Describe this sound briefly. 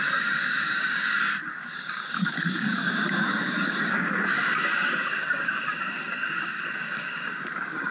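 Underwater sound of divers breathing through open-circuit scuba regulators.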